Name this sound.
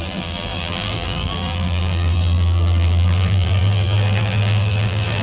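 bus engine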